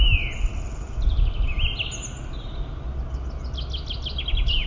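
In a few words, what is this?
songbird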